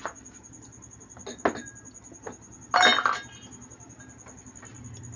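A few light clicks, then a louder short clink with a brief ring about two and a half seconds in: a spoon knocking against a container as ground spice is added to a bowl of marinade.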